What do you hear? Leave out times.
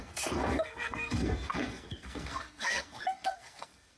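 Domestic cats meowing across a run of short home clips.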